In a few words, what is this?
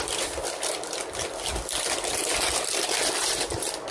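plastic bag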